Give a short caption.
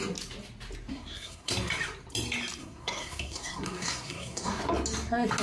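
Metal chopsticks clicking and scraping against a metal baking tray as noodles are picked up, with many quick irregular clicks, mixed with utensil clinks against a bowl.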